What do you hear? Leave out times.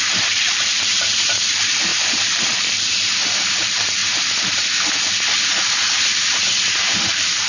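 Sliced pork sizzling steadily in a nonstick frying pan while a wooden spatula stirs it, with frequent short scrapes and taps of the spatula against the pan.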